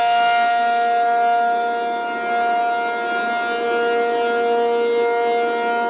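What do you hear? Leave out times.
ACA P-50 rotating electromechanical outdoor warning siren sounding its steady single-tone alert signal during a routine test, the tone swelling as the turning horn sweeps past.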